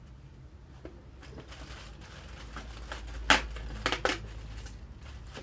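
Cardboard chocolate advent calendar being handled and a door pried open: soft rustling and scraping of card, with a sharp crack a little before the middle and two more just after.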